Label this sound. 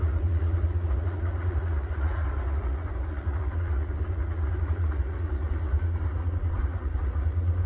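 freight train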